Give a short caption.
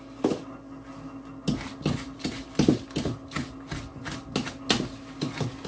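Crumble topping being mixed by hand in a mixing bowl.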